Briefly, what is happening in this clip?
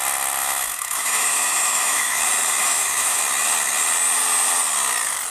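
Rotary hammer drill boring into concrete in three long runs, the first two tailing off before the next starts abruptly. It is drilling injection holes for polyurethane waterproofing grout.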